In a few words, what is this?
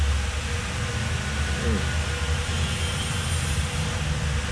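background rumble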